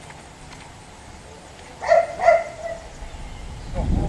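A dog barking twice, two short sharp barks about half a second apart, around two seconds in.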